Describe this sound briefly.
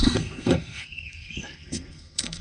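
A wrench clicking and knocking against the inverted flare fitting on an RV propane hose as the fitting is broken loose and unscrewed. Scattered clicks and a brief scrape come first.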